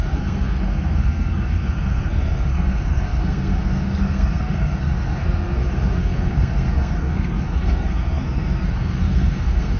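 Steady low rumble of a car idling at a standstill, heard from inside the cabin.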